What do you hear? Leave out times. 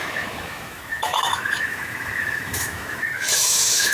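Wood campfire crackling with scattered sharp pops and a couple of short whooshing swells, over a steady high-pitched chorus of night insects.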